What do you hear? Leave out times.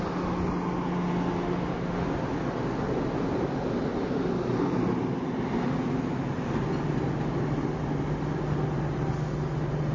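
Metra bilevel passenger train rolling past: a steady rumble and clatter of steel wheels on the rails, with a low steady drone underneath.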